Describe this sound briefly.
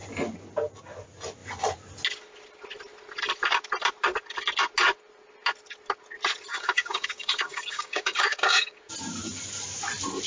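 Knife cutting boiled chicken gizzards on a wooden cutting board: irregular sharp taps and clicks of the blade against the board.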